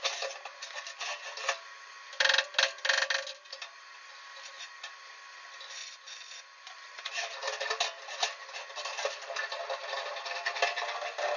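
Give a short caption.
Steel bars and tools being handled on a steel workbench.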